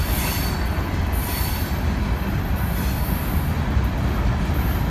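Open-top freight cars of a CSX manifest train rolling past close by: a steady heavy rumble of steel wheels on the rails, with a faint high wheel squeal over it.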